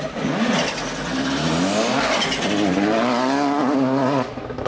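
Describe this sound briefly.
Rally cars, among them Škoda Fabias and a Volkswagen Polo, passing one after another at full throttle. Each engine revs up through the gears, its pitch climbing and dropping back at every shift, with loud passes following each other all through.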